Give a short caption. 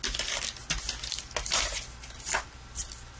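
Paper and cardstock being handled on a desk: rustling and sliding, with several sharp taps and clicks as card pieces are pressed down and set in place.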